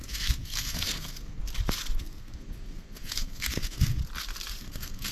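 Aluminium foil crinkling and rustling as it is handled over a campfire, with three sharp clicks roughly two seconds apart.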